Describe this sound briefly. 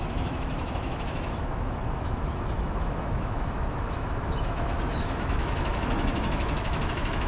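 Steady rumble of passing traffic.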